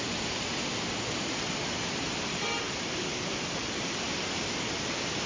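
Steady rushing of a swollen, muddy stream pouring over a small weir and tumbling around boulders. A faint, brief tone sounds about two and a half seconds in.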